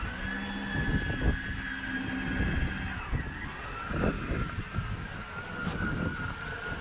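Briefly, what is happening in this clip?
Electric fishing reel motor whining at one steady pitch as it winds in line.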